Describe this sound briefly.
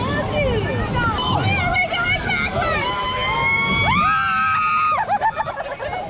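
Riders on a river-rapids raft screaming and shrieking without words.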